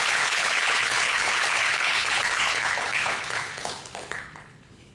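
Theatre audience applauding, the clapping dying away about four seconds in.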